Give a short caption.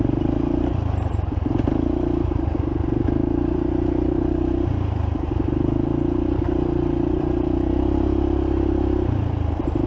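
Quad (ATV) engine running hard under throttle.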